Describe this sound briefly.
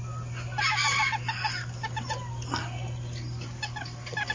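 Serama bantam chicken clucking in quick runs of short, evenly spaced clucks.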